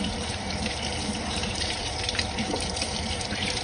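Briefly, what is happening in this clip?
Kitchen faucet running steadily into a sink, the stream splashing over a cleaned blue crab being rinsed by hand, with occasional light clicks.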